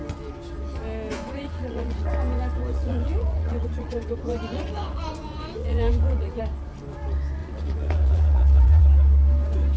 park, venloer str. - kiosk, little party
Cologne, Germany, September 2009